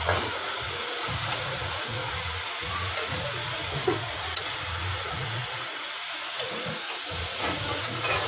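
Chopped string beans sautéing in an aluminium pan on a portable gas stove: a steady frying hiss, with a few light clicks of a spoon stirring against the pan.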